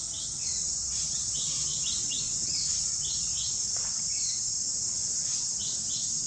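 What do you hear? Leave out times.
Steady high-pitched insect drone with many short bird chirps over it, coming in small clusters.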